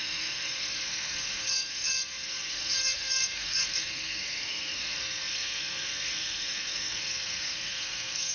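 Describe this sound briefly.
Rotary glass-engraving tool with a fine burr cutting lines into a drinking glass.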